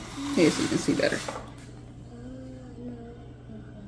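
A voice making a short, loud, wordless sound about half a second in, followed by faint held notes near the end.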